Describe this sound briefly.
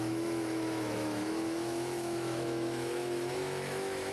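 Square-body Chevrolet mega mud truck's engine revving hard as it rips through a deep mud hole, its pitch swinging up and down again and again as the driver works the throttle.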